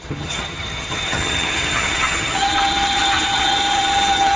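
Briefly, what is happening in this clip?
Metalworking machine tool running with its spindle turning: a steady hiss and rumble.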